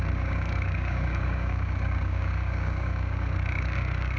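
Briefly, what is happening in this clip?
Motorboat engine running steadily at cruising speed, a loud low drone with water rushing and churning in the wake behind the boat.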